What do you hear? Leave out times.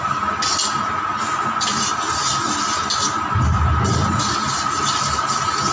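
Raw eggs being hand-beaten in a steel bowl: irregular light clinks and scrapes of the utensil against the metal, over a steady high hum.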